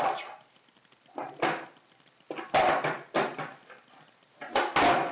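Skateboard deck and wheels knocking and slapping on a concrete garage floor: a series of sharp hits, with a quick cluster about two and a half seconds in and the loudest hit about four and a half seconds in.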